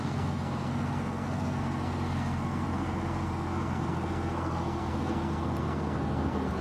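Engine of a WWII M26 armoured tank-transporter tractor (the 'Dragon Wagon') running steadily at low revs as a deep, even drone. It cuts off suddenly near the end.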